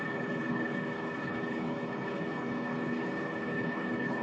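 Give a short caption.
Airbus A320 jet engine noise heard inside the cabin during the climb after takeoff: a steady drone with several fixed tones.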